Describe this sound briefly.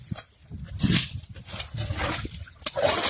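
An Asian elephant mud-bathing, scooping wet sand and mud with its trunk and flinging it over its body in irregular, noisy bursts.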